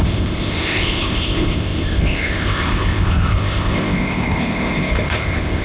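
5-ton electric forklift working with a pallet of OSB on its forks: a steady low rumble of the truck and its hydraulics, with a thin high electric whine coming in about three and a half seconds in.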